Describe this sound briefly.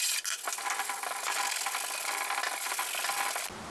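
Stiff nylon brush scrubbing paint residue out of wet oak veneer with mineral spirits: a quiet, rapid, rasping back-and-forth.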